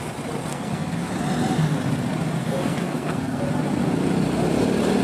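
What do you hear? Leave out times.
Street traffic.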